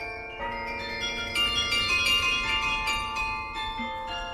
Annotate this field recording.
The Gembloux carillon, played by Gilles Lerouge, a carillon player coming from France (Saint-Amand-Les-Eaux). Recorded inside the belfry by Emmanuel Delsaute.